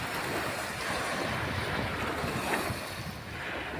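Small waves breaking and washing up on a sandy shore in a steady wash, with wind on the microphone.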